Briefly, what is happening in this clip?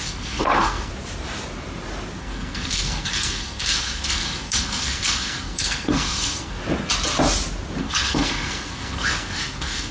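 Massage by hand on a bare back: the rustle of hands rubbing skin, with a few scattered sharp slaps.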